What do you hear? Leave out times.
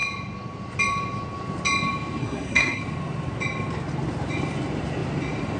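Metra commuter train approaching and pulling into the platform.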